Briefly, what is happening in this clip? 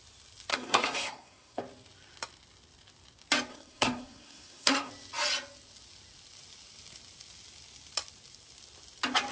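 Metal spatulas scraping and tapping on a flat-top griddle's steel surface as stir-fried noodles, vegetables and chicken are tossed and scooped, in irregular clusters of sharp strokes. Under them, a low steady sizzle of food frying on the hot griddle.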